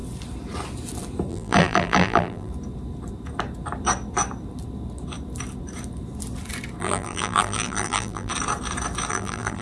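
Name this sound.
mortar and pestle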